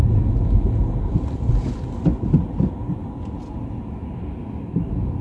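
Car engine and road rumble heard from inside the cabin while driving, growing quieter over the few seconds. There are a few short knocks about two to three seconds in and a single sharp click near the end.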